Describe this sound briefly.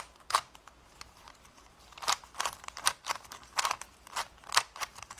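A plastic 3x3 Rubik's-type puzzle cube being twisted by hand.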